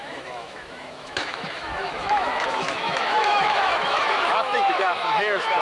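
A single starter's pistol shot about a second in, then spectators cheering and shouting, louder from then on.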